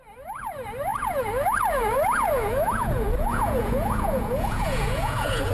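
Police car siren on a fast yelp, its pitch sweeping up and down about twice a second. It fades in over the first second, over the low rumble of a moving vehicle.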